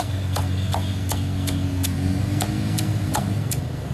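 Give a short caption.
Meat cleaver chopping roast pork on a thick round wooden chopping board.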